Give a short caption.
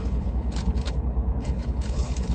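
Steady low rumble inside a car cabin, with scattered soft clicks and smacks of someone chewing food with her mouth closed.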